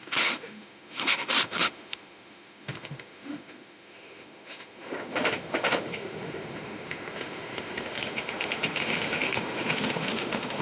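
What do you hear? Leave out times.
Model railway train of tank wagons rolling past on the track.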